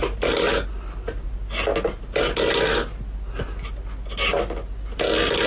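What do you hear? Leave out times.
Stainless steel pet bowl scraping and clattering on a wooden floor in a dozen short bursts. After a cut, a tap runs a thin stream of water into a plastic bottle.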